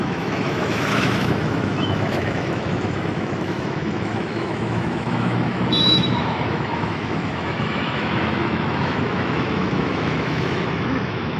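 Steady street traffic noise, a rumble of vehicles with a brief high beep about five and a half seconds in.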